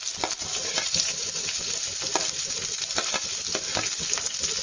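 Sliced onions sizzling in hot mustard oil in a metal pan: a steady hiss scattered with crackles and clicks as they go into the oil.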